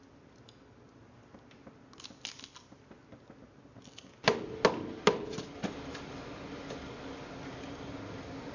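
Three sharp knocks on an apartment door in quick succession, a little after some lighter clicking. A low steady hum runs underneath after the knocks.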